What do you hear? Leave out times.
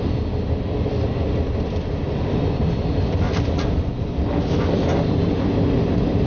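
Commuter train heard from inside the carriage while moving.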